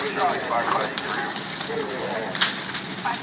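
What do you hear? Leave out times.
Two wood-frame houses fully ablaze, burning with a steady rushing noise and scattered sharp cracks and pops from the burning timber.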